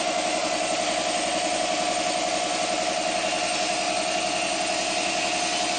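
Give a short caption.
CNC tube bending machine (38CNC 2A1S) running at idle with a steady hum, the sound of its motor-driven hydraulic pump.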